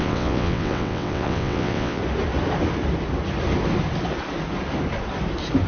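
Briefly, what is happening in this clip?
Steady rushing and surging of water churning between concrete breakwater blocks.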